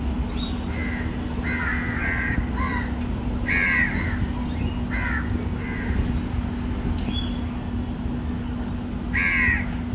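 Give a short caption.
Crows cawing, a dozen or so short calls scattered through, some in quick succession, over a steady low hum.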